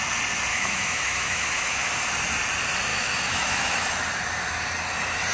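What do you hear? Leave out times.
Spray nozzle on a pressure sprayer lance hissing steadily as it puts out a fine mist of water, with a couple of faint ticks along the way.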